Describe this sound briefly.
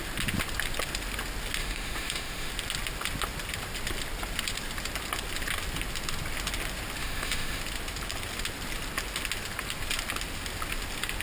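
Underwater crackle.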